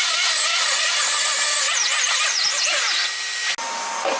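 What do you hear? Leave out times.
Numatic vacuum cleaner with an Airo Brush head running over thick pile carpet, picking up paper scraps.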